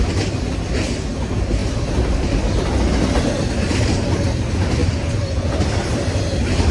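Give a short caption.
Double-stack intermodal train's well cars rolling past close by: steel wheels on the rails give a steady low rumble with scattered sharp clicks.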